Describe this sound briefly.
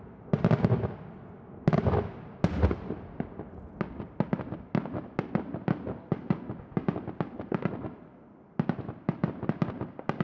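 Daytime aerial fireworks.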